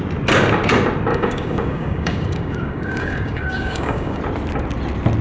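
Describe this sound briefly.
Metal sliding bolt and padlock on a wooden gate being unfastened: a click.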